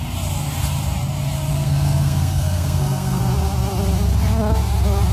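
Bumblebees buzzing at their dug-open nest, a low drone whose pitch drifts up and down as bees move about the disturbed colony, with a brief bump a little before the end.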